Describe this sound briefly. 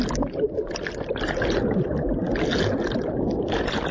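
Muffled bubbling and churning water heard through a camera microphone under the water, as a mass of air bubbles rushes past.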